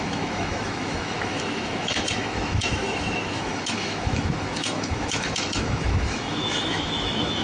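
Scattered short clicks and light taps of a hand and a whole fish against a steel plate as turmeric is rubbed into the fish, starting about two seconds in.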